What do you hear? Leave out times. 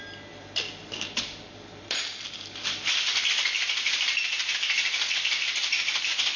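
Ice rattling hard inside a cocktail shaker being shaken vigorously. Irregular clinks and knocks come first as the shaker is handled and starts moving.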